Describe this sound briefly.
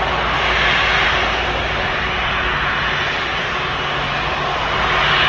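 Airbus A330-300's twin jet engines running at taxi power as the airliner taxis close by, a steady rushing hiss and whine over a low hum.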